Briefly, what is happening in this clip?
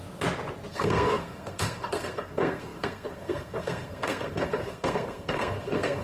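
Hand-fitting a washer and nut onto the baffle stud inside a fuel tank: irregular clicks, knocks and rubbing.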